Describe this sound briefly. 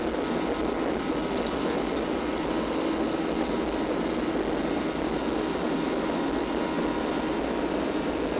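Cabin noise of a Boeing 737's turbofan engines in flight, heard from a seat over the wing.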